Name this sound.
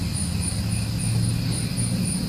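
cricket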